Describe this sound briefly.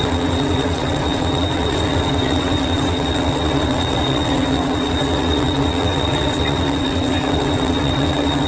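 Hastings diesel-electric multiple unit 1001 standing with its English Electric diesel engine idling.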